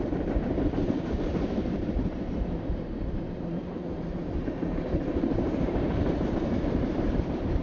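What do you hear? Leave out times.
A BNSF manifest freight train rolling past: a steady, loud noise of steel wheels running on the rails, with no horn.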